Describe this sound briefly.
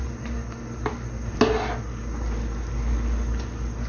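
Metal spoon stirring a pan of simmering chicken soup with napa cabbage, knocking against the pan in a few clinks.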